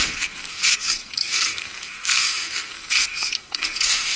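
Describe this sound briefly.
Crampon footsteps crunching in snow, an irregular run of crunches and clicks.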